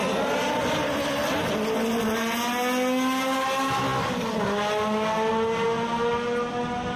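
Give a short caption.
Drag-racing car accelerating hard down the strip.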